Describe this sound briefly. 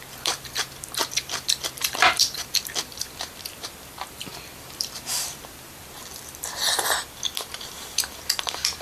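Close-miked eating sounds of someone chewing pickled ginger: many short, irregular wet mouth clicks and small crunches.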